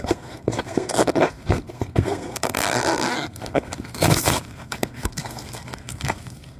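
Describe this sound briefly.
A cardboard shipping box being torn open by hand: repeated rips of cardboard and packing tape.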